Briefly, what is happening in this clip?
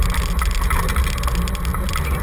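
Steady, loud rumble and rattle of a dog-pulled kick scooter rolling fast over a rough dirt trail, mixed with wind buffeting the microphone, with an occasional knock as the wheels hit bumps.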